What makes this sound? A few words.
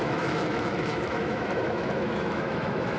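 jet aircraft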